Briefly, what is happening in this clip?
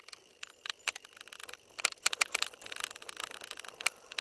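Mountain bike riding over a dirt trail: tyres rolling on loose ground with dense, irregular rattling, clicks and knocks from the bike jolting over bumps.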